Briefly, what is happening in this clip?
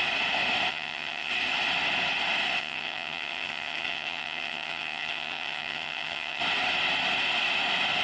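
DC TIG welding arc hissing steadily as a bead is laid with filler rod.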